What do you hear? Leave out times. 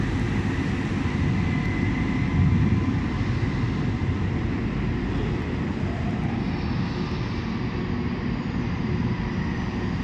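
Regiolis multiple-unit train pulling out of the station.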